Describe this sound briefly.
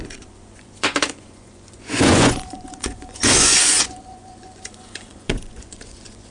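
Power drill run in short bursts, about six in three pairs, backing out the bolts that hold the top cover of an Emotator 1200 antenna rotator. Small clicks and knocks of metal parts being handled come between the bursts.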